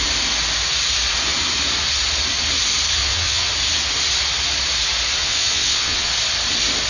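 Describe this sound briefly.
Compressed-air gravity-feed paint spray gun hissing steadily as it sprays basecoat onto a fender.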